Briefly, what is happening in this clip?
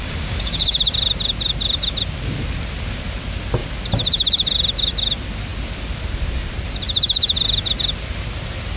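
Crickets chirping in a field.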